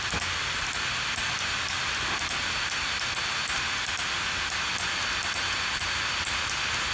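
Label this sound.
computer mouse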